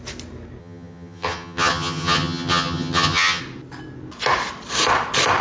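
Knife chopping vegetables on a plastic cutting board: about a second in, a run of quick repeated cuts, then several sharper single chops through red onion near the end.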